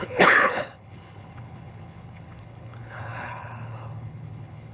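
A boy catching his breath after a long shout: a sharp, loud gasping inhale about half a second in, then a softer, slower breath out around three seconds in.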